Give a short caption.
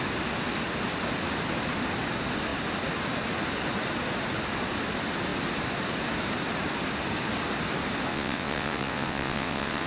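Steady rush of the water pouring over Brooks Falls and through the rapids below it, an even roar that does not change.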